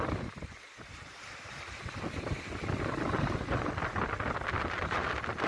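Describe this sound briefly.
Wind buffeting the microphone over small sea waves washing and breaking on a rocky shore, rising and falling in surges.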